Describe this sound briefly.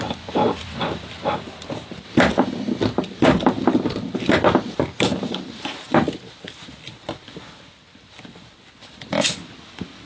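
Hand tools and small metal parts being handled on a wooden tabletop: clusters of sharp clicks, knocks and clatters, separated by quiet gaps.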